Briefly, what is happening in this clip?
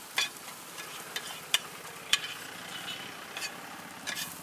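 Metal spatula scraping and clacking against a black iron griddle pan while food is scooped off it, over a low sizzle from the hot pan.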